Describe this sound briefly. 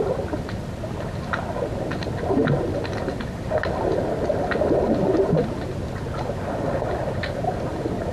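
Underwater sound picked up by a GoPro in its waterproof housing inside a crab pot.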